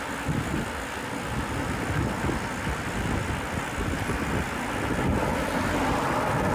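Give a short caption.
Wind noise buffeting the microphone of a camera on a moving bicycle, over city road traffic.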